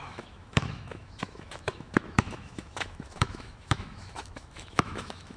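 A basketball dribbled on a concrete court: a string of sharp, irregularly spaced bounces, some louder than others.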